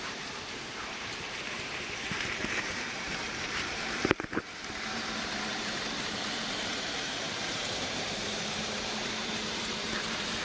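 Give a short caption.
Z scale model freight train running on its track: a steady hiss of wheels and small motors with a faint low hum.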